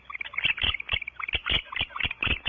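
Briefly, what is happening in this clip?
Barn owls in a nest box.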